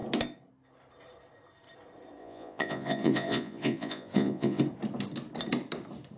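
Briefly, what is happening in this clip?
Three-jaw lathe chuck being wound with a chuck key to clamp a steel pipe ring: rapid metallic clicking and clinking of the key, scroll and jaws against the pipe, with a thin metallic ring.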